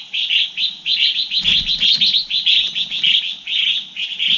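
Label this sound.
songbird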